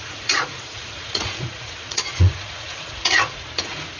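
Metal spatula scraping and knocking against a wok as shrimp are stirred in sauce, about six irregular strokes, one of them a low knock about halfway through. Under the strokes, the sauce sizzles steadily.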